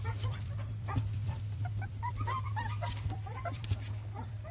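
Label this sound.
dog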